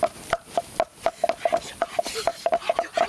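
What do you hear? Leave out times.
A wooden pestle pounding in a mortar.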